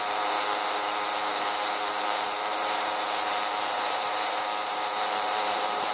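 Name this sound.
scooter engine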